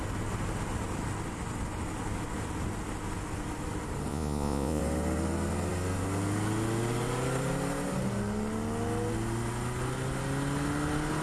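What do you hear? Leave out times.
Kawasaki KZ1000 inline-four engine running at a steady cruise over wind noise.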